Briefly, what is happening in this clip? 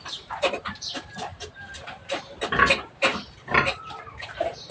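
Pigs grunting and squealing in their pens, many short irregular calls one after another, with short knocks mixed in.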